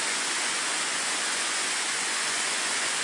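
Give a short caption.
Waterfall cascading over rock ledges.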